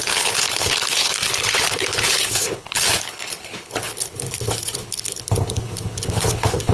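Clear plastic bag crinkling as hands pull it open and off a bundle of sleeved power-supply cables, dense and loud for about three seconds, then quieter scattered rustles and clicks as the braided cables are handled.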